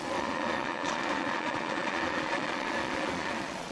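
A person's slow, deep inhale through the nose, a faint breathy hiss that swells about half a second in and tapers off over about three seconds. It is the inhale phase of a paced breathing exercise.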